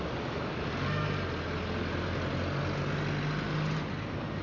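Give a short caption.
Road traffic noise recorded from a moving scooter, with a steady rush of wind and tyre noise.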